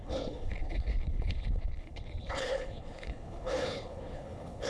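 A man breathing hard, out of breath from a steep uphill hike: four heavy breaths, the first near the start and then three more about a second apart.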